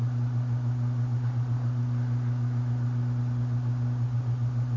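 A steady low hum at one pitch, with a fainter higher line above it, unchanging throughout; nothing else is heard.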